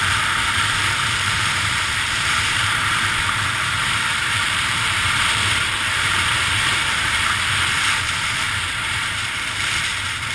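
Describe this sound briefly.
Steady rushing noise of skis running fast down a groomed ski trail.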